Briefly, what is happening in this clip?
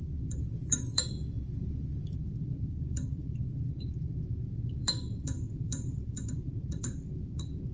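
A metal temperature probe clinks and ticks against the inside of a glass beaker of water as the water is stirred. The clinks are light and scattered, in clusters, over a steady low hum.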